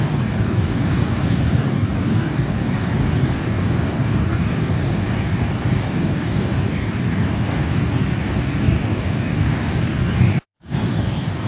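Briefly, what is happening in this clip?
Steady rushing of fast-flowing river water below a dam's spillway.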